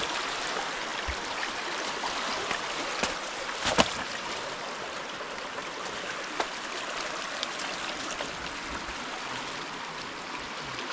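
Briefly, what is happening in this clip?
Large river rushing, a steady flow of water noise, with a few sharp knocks.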